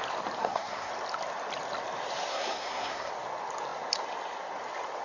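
Fast-flowing river water rushing steadily, a strong current that keeps this stretch of river from freezing.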